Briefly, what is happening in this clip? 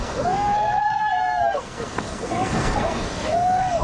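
Rafters shouting and whooping in a string of rising-and-falling yells over the steady rush of whitewater rapids.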